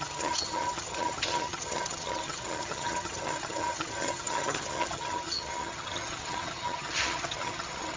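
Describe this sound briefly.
4½-inch scale Burrell 6 nhp agricultural steam traction engine running stationary, its motion turning with a steady rhythmic beat.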